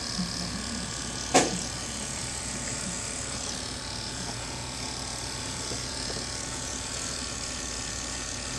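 Electric hair clipper running steadily while its blade is rested on and rolled off short hair to blend a fade. One sharp click comes about one and a half seconds in.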